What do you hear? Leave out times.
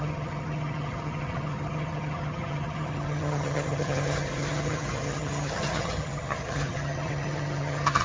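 Compact tractor's three-cylinder diesel running, its pitch sagging and recovering several times as it works the front loader under load.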